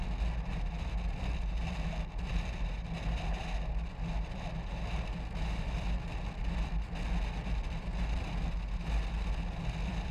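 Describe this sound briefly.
Wind rushing over a helmet-mounted camera on a motorcycle coasting downhill with its engine switched off, a low steady rumble with no engine sound.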